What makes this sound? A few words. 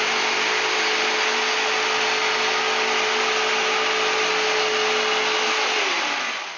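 jigsaw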